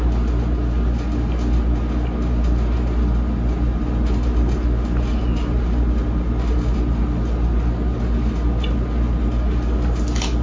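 Steady low hum of room noise, an even drone with no rhythm, with a couple of faint short clicks near the end.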